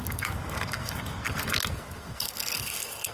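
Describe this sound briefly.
Scattered clicks, rattles and scrapes of a plastic Hot Wheels launcher and die-cast toy cars being handled and rolled along weathered wood.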